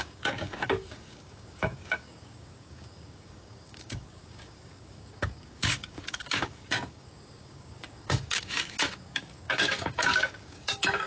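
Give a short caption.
Irregular sharp knocks and taps on wood, coming in clusters, over a steady high insect drone.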